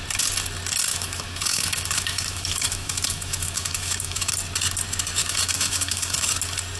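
Dense, quick clicks and scrapes of hand tools and materials being handled during tile-prep work, over a steady low hum.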